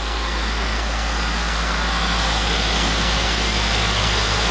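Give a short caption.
Diesel engine of an Airman portable air compressor running at a steady speed, with its throttle raised so that it no longer drops into a low engine RPM fault.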